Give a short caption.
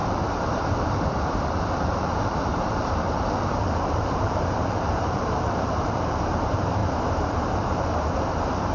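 Steady, loud in-flight rumble and rushing air inside a refuelling tanker aircraft, heard from the boom operator's station during air-to-air refuelling.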